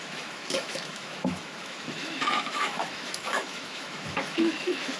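Irregular light knocks and clinks of cooking pots and utensils being handled, with one louder knock about one and a half seconds in.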